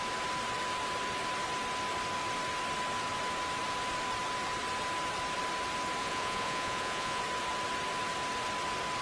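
Loud, steady static hiss with a single unbroken high-pitched beep tone over it.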